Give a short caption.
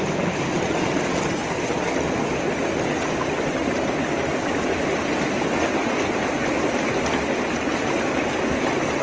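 Rocky mountain river rushing over boulders in small white-water cascades: a steady, full rush of water.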